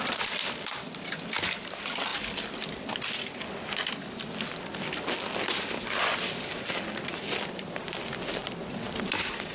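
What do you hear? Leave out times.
Pine boughs being snapped and torn off a tree by hand: irregular sharp cracks of breaking twigs coming in clusters, with needles rustling between them.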